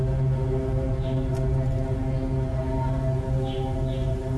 112台灣台北市北投區學園路1號國立臺北藝術大學圖書館 - the sound around the pond
the pipe in water (recorded in a part which above the water)